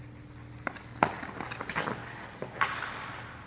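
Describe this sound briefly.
A junior composite hockey stick knocking against a puck and the ice in a run of sharp clicks.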